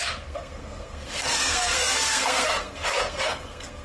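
Cordless drill running in one burst of about a second and a half under load at a screw hole of a plastic toilet outlet base, its motor pitch dipping and then rising. Short handling knocks come just before and just after it.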